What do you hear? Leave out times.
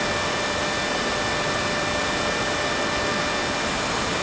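Motor and propeller of an FPV model aircraft, heard through its onboard camera: a steady whine of several tones under a rush of wind noise.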